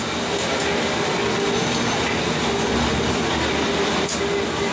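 Crane machinery running with a steady mechanical drone and hum while lowering a container, heard inside the operator's cab; the low rumble swells about three seconds in. Two sharp clicks, one right at the start and one about four seconds in.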